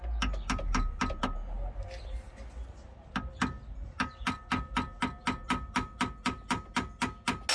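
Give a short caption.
Reciprocating saw (Sawzall) cutting the thin metal sleeve of an old rear lower shock bushing inside the suspension knuckle.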